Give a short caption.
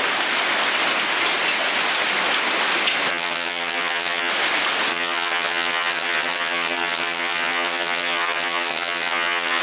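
Hail and heavy rain pelting paving stones, a loud, steady hiss that does not let up.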